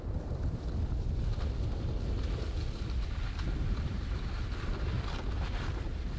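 Wind buffeting the microphone of a camera carried by a skier moving down a groomed run, a steady low rumble, with the hiss of skis sliding on packed snow above it.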